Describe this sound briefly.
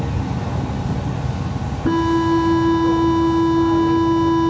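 Door-closing warning tone at a Paris Metro Line 1 station with an MP05 train standing.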